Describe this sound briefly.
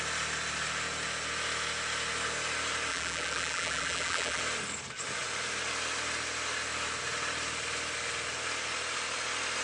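Ryobi One+ cordless reciprocating saw running steadily as its blade cuts through a metal bar clamped in a vise.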